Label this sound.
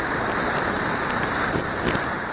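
RC plane motor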